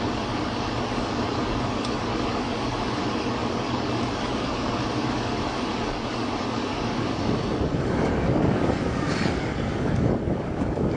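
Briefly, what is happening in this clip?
Steady noise of a car on the move.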